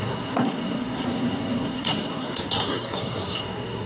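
Drum brake hardware (brake shoes, star adjuster and springs) being handled and fitted by hand: a few short metallic clicks and clinks, scattered through the first three seconds.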